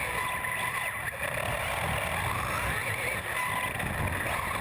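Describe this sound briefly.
On-board sound of an electric RC car's brushless motor and drivetrain at speed: a whine that repeatedly rises and falls in pitch as the throttle is worked through corners, over a steady low rumble.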